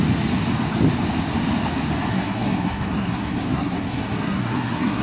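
Low, steady rumble of a container freight train's wagons rolling away along the track, with a brief louder thump right at the start.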